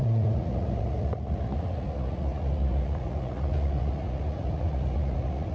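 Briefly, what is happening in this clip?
Inside a NABI 42 BRT transit bus under way: the engine drones steadily over road rumble.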